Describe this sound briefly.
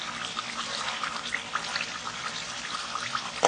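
Rohu fish steaks sizzling in oily masala in an aluminium karahi, with a metal spatula now and then clicking and scraping against the pan.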